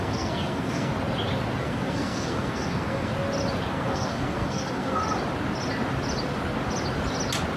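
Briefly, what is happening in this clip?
Small birds chirping in short, high calls over a steady background hum of outdoor noise.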